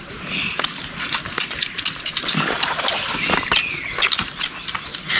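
People eating with their hands at close range: irregular lip-smacking and chewing clicks, with a few short squeaky mouth sounds.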